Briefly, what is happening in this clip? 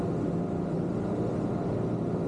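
Twin Yamaha 250 outboard motors running at a steady cruising speed, a constant drone.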